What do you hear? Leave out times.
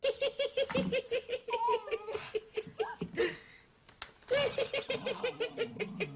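A person laughing in quick, even "ha-ha-ha" pulses, in two long runs.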